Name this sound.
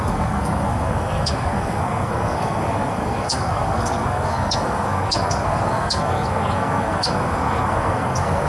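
bird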